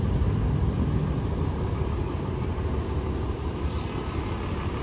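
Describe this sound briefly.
Downtown street traffic.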